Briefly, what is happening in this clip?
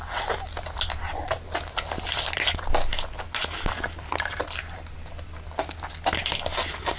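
Close-miked eating: a person chewing and crunching mouthfuls of a cream cake topped with sliced almonds, with a metal spoon scooping against a paper box.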